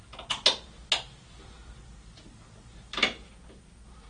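Metal clicks and scrapes of a knife's back, used as a screwdriver, working a PC case's tightly fastened thumb screws: a few sharp clicks about half a second to a second in, then a longer scrape about three seconds in.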